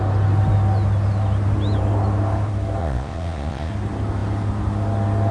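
Steady low engine hum from a motor running at constant speed, with a few faint, short bird chirps about a half to one and a half seconds in.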